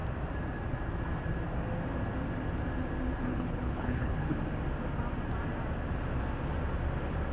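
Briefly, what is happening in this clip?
Kobelco SK200 crawler excavator's diesel engine running steadily as the arm lifts and swings a concrete box culvert section on a strap. Its tones shift as the work goes on.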